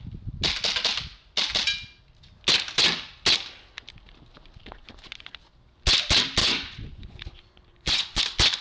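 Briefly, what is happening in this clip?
Gas blowback airsoft pistol firing sharp cracks in quick strings of two to five shots.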